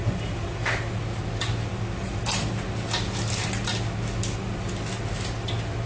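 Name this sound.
food batter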